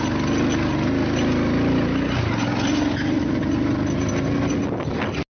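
Motorcycle engine running steadily under load on a rough off-road climb with three riders aboard, a dense low drone. It cuts off to dead silence for about half a second near the end.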